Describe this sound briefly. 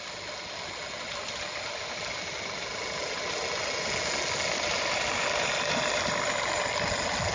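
H0-scale model train of an NSB Di 3 diesel locomotive and passenger coaches running on the track: the rolling of wheels on rail and the hum of its motor, steadily louder as the train approaches and passes close by.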